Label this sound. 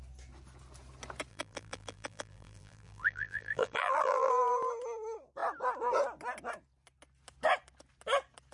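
puppy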